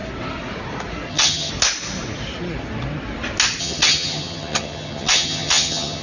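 Farrier's hammer striking the nails of a horseshoe on a draft horse's hoof: about eight sharp metallic taps, mostly in pairs about half a second apart, with pauses between the pairs.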